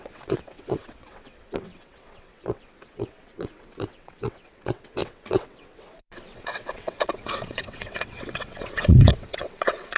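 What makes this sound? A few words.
pig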